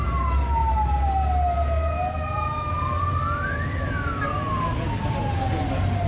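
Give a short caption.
Low engine rumble.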